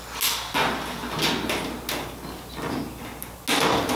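Stainless steel firewall sheet being worked into place against the aluminium fuselage by hand: a sharp click under half a second in, then scraping and rubbing of sheet metal, and a loud sharp metal clack near the end.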